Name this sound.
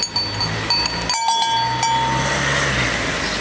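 cowbell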